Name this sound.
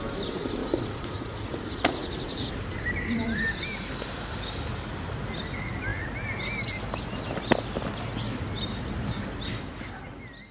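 birds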